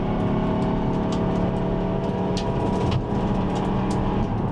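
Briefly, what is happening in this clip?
Inside the cabin of a 2002 Subaru Impreza turbo wagon rally car at speed on gravel: its turbocharged flat-four engine revs up repeatedly and drops back at each gear change. Sharp clicks and knocks from gravel and stones striking the car are scattered throughout.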